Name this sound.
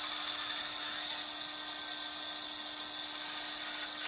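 bandsaw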